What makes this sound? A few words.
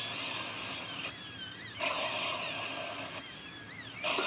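electric planer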